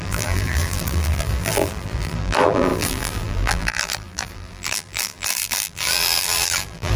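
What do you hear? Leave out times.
Cordless power tool working a spark plug loose from the engine head, with clicks and knocks from the tools and plastic parts being handled.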